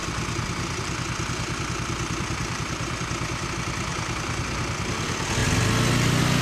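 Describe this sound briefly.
Road vehicles idling in a queue at a railway level crossing.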